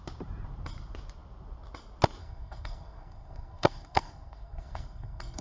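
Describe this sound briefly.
Paintball markers firing.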